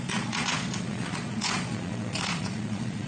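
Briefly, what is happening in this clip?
Plastic clicks and knocks from a Compaq Presario C700 laptop's top cover being pried and handled.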